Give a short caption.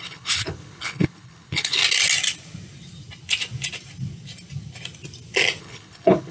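Paper rustling and crinkling in the hands as a half circle of coloured paper is rolled into a cone, in short scattered bursts with a few light clicks.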